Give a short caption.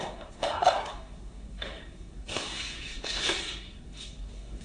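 Large paper sheets rustling and crinkling as they are handled and shifted on a worktable, in irregular short bursts with a few light taps.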